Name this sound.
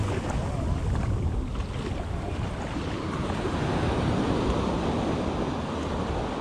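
ocean waves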